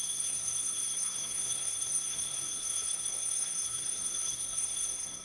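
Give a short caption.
A steady, high-pitched ringing tone made of several fixed pitches holds at an even level.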